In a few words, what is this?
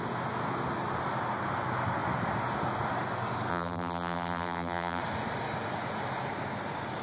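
traffic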